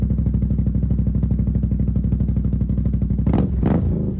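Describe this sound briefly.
CFMoto ATV's V-twin engine idling steadily close to the microphone.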